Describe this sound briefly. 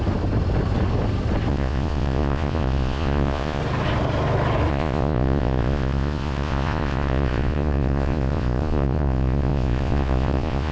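Honda CB500X's parallel-twin engine running steadily while riding, with wind buffeting the camera microphone.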